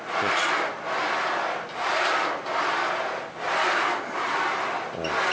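A man breathing hard in and out close to his clip-on microphone through a set of seated Smith machine shoulder presses, about one breath a second with the effort of each rep.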